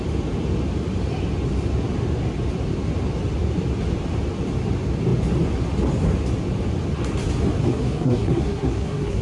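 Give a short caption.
Cabin noise of an Alstom Movia R151 metro train running on the track: a steady low rumble.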